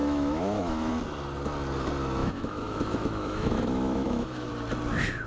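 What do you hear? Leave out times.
KTM 300 two-stroke dirt bike engine being ridden hard, its pitch rising and falling again and again as the throttle is opened and closed.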